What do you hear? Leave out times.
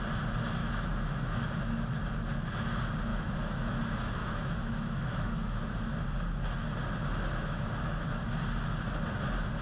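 Steady road and engine noise of a car driving at an even speed, heard from inside the cabin: a constant low rumble with tyre hiss that does not change.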